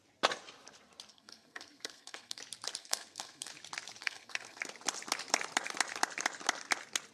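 A sharp knock about half a second in, then a small group of spectators clapping, the claps growing denser and louder before stopping near the end.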